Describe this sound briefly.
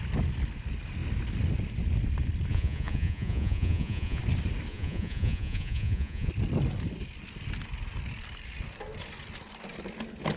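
Mountain bike riding down a dirt singletrack: wind rushing over the microphone with the tyres on dirt and scattered clicks and rattles from the bike over bumps.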